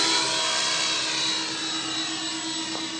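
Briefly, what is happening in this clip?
Synergy E7SE electric RC helicopter spooling up and lifting off.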